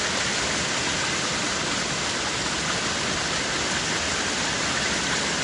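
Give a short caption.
Water from a small waterfall running and splashing down a rock face, a steady rushing hiss that holds evenly throughout.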